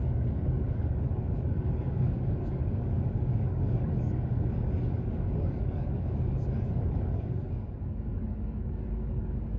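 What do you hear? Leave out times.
Steady road and engine noise of a car cruising at highway speed, heard from inside the cabin as a low rumble.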